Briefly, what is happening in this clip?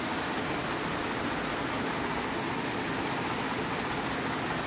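Picanol air-jet weaving looms running at full speed, about 900 picks a minute, in a shed full of running looms: a loud, steady, dense clatter and hiss that does not let up.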